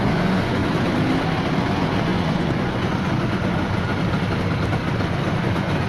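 Many Vespa scooter engines running and idling together in a steady, loud mass of engine noise.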